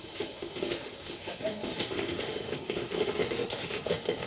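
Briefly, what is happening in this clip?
Popcorn machine kettle popping a batch of kernels.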